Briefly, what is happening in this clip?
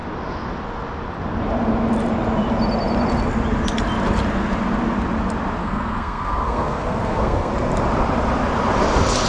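A steady low outdoor rumble.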